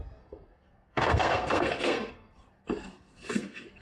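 Cardboard trading-card boxes being handled and set down on a wooden tabletop: a dense burst of sliding and knocking about a second in, then a few lighter taps and rustles near the end.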